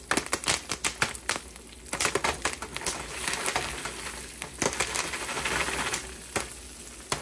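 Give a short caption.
Jiffy Pop popcorn popping in its foil-covered pan over a gas burner: irregular sharp pops, one after another.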